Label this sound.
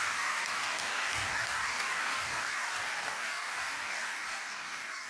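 crowd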